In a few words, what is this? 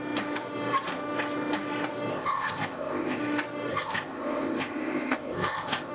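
hammer on anvil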